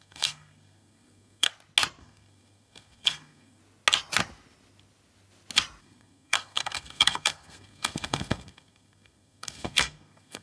Sound effects > Objects / House appliances
CMPTMisc Cinematis RandomFoleyVol5 Peripherals Laptop USB PlugIn&Out
Crunchy, metallic USB plug-in/out sounds with crisp contact and release transients. This is one of the several freebies from my Random Foley | Vol.5 | Peripherals | Freebie pack.
plug, unplug, metallic, transient, laptop, foley, crunchy, peripheral, USB, contact